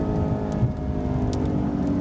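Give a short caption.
A 2014 Ford Mustang's 3.7-litre V6 on a ghost cam tune, with long-tube headers, H-pipe and muffler delete, heard from inside the cabin. It idles.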